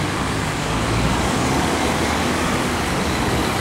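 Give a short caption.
City street traffic noise: a steady mix of road vehicles passing.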